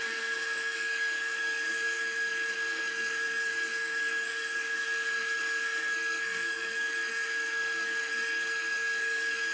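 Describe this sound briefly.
Sandblast cabinet gun blasting paint off a pressed-steel toy loader part.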